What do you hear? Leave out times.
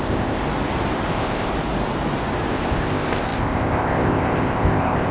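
Steady rushing noise of a passenger train's coaches rolling away along the track.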